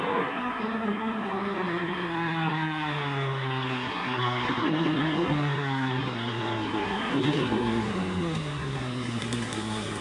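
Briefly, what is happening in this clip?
Lamborghini Gallardo LP570-4 Superleggera's 5.2-litre V10 revving hard through several accelerations, its pitch climbing and falling again and again.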